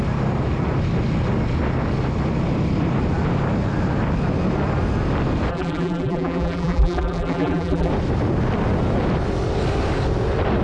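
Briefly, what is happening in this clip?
Motorcycle engine running under way, with wind rushing over the microphone.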